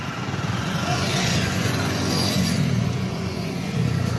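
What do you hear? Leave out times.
Several motorcycles pulling away one after another, engines revving up as each accelerates past.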